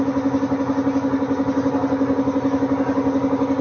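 Ford Everest engine idling steadily on a test run, just reassembled with its cylinder head replaced; a steady hum with an even, fast pulsing beat.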